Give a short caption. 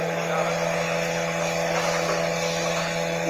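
Facial tissue production line running.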